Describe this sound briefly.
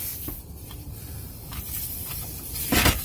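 Air impact wrench undoing the nut on a BMW E46 differential's rear mounting bolt: several short bursts.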